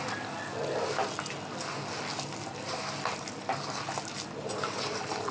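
A hand mixing grated raw mango with salt and red chilli powder in a stainless steel bowl: a steady rustling with irregular clicks and taps of fingers against the steel.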